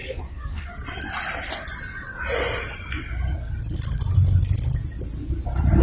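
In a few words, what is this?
birds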